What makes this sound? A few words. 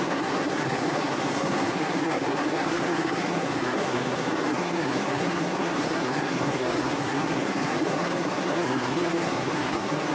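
truck engine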